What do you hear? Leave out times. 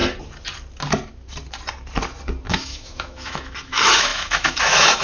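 A steel kitchen knife blade drawn again and again through a homemade V-sharpener made of two small abrasive grinder-disc pieces bolted to a wooden block. Each pull is a short rasping scrape.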